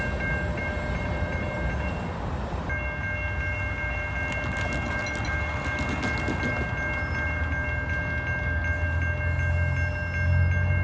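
Railroad grade-crossing warning bell ringing steadily, breaking off briefly about two and a half seconds in. A low train rumble grows louder toward the end as an approaching train nears the crossing.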